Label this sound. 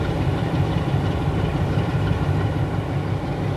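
locomotive engine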